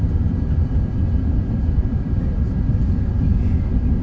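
Steady low cabin rumble of an Airbus A380 on approach, heard inside the cabin: engine and airflow noise from its Rolls-Royce Trent 900s, with a faint steady whine above it.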